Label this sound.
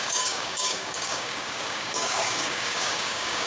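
frying food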